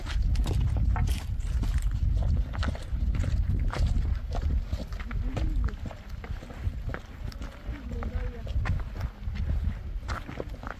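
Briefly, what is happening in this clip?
Footsteps crunching over stony dirt ground, with wind rumbling on the microphone.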